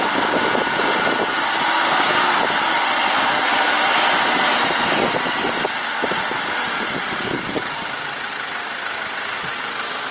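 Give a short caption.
Omega Lift Mega Series 10MS rough-terrain forklift's engine running while the forklift raises a 10,000 lb concrete block on its mast, with a few sharp clanks.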